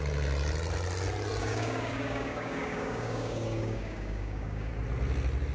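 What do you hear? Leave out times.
Vintage tractors driving past one after another, their engines running steadily.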